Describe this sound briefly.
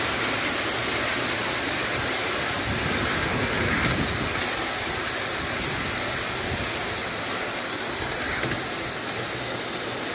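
5-inch gauge live-steam model of a BR Britannia locomotive running along a miniature railway track, with a steady hiss of steam and the running noise of the train.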